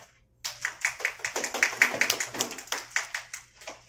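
A small group of people applauding. The clapping starts suddenly about half a second in and thins out near the end.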